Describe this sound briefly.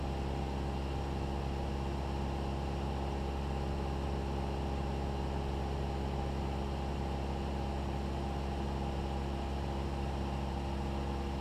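Cessna 172's piston engine and propeller in flight, a steady drone inside the cabin.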